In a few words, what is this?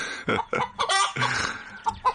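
chicken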